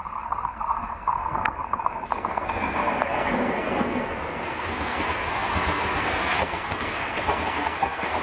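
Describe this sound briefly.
WAP-7 three-phase electric locomotive and its passenger coaches passing at speed.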